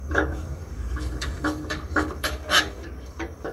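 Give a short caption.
Insulated screwdriver working a current transformer's small screw terminals: irregular small clicks and scrapes as the screws are turned down on the cable cores, over a low steady hum.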